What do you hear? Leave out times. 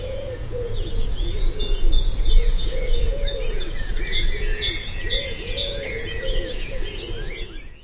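A chorus of birds chirping and singing, many calls overlapping.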